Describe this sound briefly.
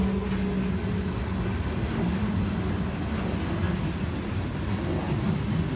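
Freight cars of a Norfolk Southern train (coil cars, gondolas and flatcars) rolling past at close range: a steady loud rumble of steel wheels on the rails with clickety-clack over the rail joints.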